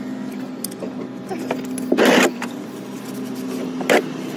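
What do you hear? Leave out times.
A wrench working the oil pan drain bolt back in under a car.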